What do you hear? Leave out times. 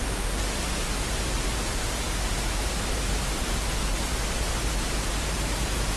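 Steady hiss over a low hum: the recording's background noise, with no other sound.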